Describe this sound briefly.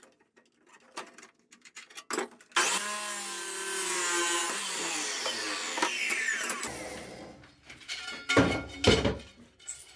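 An abrasive chop saw cuts steel angle and winds down, its pitch falling. Cut steel pieces clank and knock as they are handled.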